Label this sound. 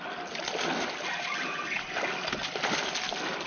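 fish splashing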